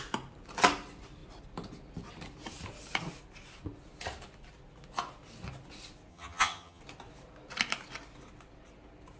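Cardboard box being opened by hand: flaps rustling and scraping, with a handful of sharp taps and clicks of the cardboard at irregular moments.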